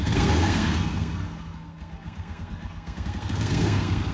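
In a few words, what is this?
motorcycle engine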